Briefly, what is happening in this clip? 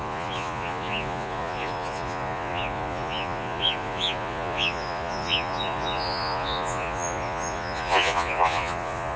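Domestic goslings peeping: many short, high, rising calls scattered throughout.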